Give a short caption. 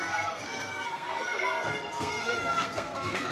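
Spectators chattering in a football stand, many overlapping voices including high-pitched children's voices.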